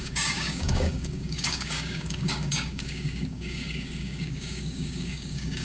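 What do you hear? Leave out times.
Electric potter's wheel running with a steady low hum.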